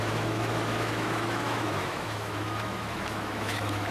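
Steady low hum with an even hiss of street background noise, dipping briefly about two seconds in.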